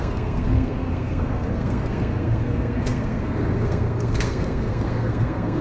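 Railway station ambience: a steady low rumble with a few sharp clicks and knocks.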